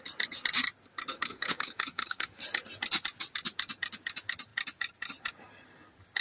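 Trigger spray bottle of upholstery cleaner being squirted in rapid pumps, several short hissing squirts a second, with a brief pause near the end before more squirts.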